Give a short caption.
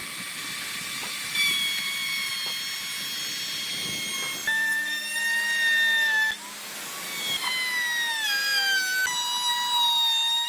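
Handheld electric power tool running on wood, its motor whining at a high pitch that sags and recovers again and again as the load on the cutter changes.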